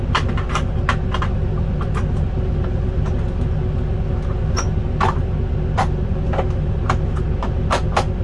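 Light clicks and knocks of hands working at an RV refrigerator's frame, with a few sharper taps about five, six and eight seconds in, over a steady low hum.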